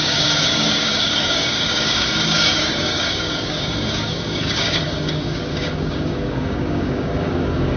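Band saw running with its blade in thick hardwood, a steady mechanical running sound with rasping sawing noise over it. The sawing noise fades about five and a half seconds in, leaving the machine's steady running.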